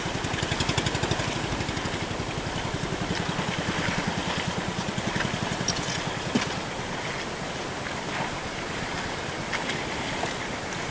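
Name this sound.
boat engine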